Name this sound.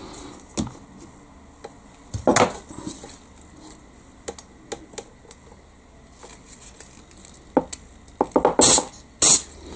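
aerosol spray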